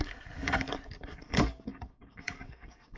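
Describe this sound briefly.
Handling noise as the recording device is picked up and moved about: a run of clicks, knocks and scrapes.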